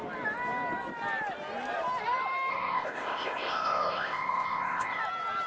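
Crowd of football spectators shouting and cheering: many voices overlap in long, high yells throughout.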